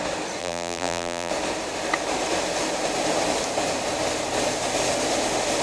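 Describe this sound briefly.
Land Rover Defender driving, with steady engine, drivetrain and tyre noise and a whine held at several pitches.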